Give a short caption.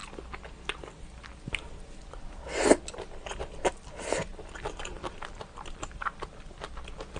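Close-miked eating sounds: a person chewing braised kimchi, pork and soft tofu, with a steady run of small wet mouth clicks and a few louder bites and smacks scattered through.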